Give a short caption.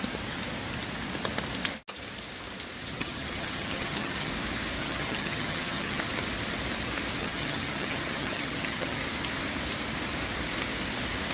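Steady heavy rain.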